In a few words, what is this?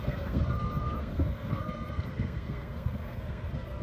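combine harvester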